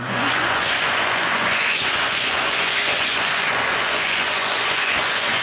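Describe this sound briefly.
Excel Dryer Xlerator hand dryer blowing a loud, steady rush of air, triggered by hands under its sensor.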